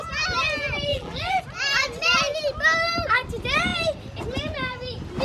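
Young children's high-pitched voices calling out continuously as they bounce on a trampoline, with soft thuds of their feet on the mat underneath.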